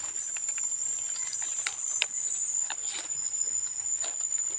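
Dry leaf litter crackling and rustling in short, scattered clicks as a gloved hand picks wild mushrooms from the forest floor, over a steady high-pitched insect trill.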